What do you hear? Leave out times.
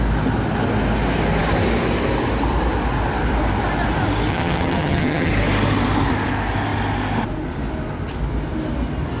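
Street traffic: cars and motorbikes passing close by.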